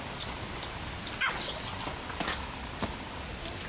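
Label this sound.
dog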